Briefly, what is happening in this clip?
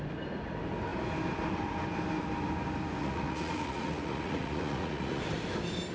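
Nathan K5HL five-chime locomotive air horns sounding long blasts on approaching freight trains.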